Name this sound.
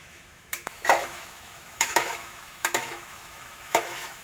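spoon stirring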